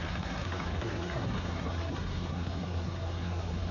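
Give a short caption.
Heavy vehicle's diesel engine idling with a steady, even low hum.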